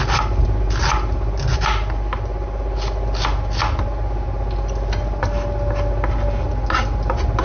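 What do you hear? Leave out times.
Kitchen knife slicing cabbage on a cutting board.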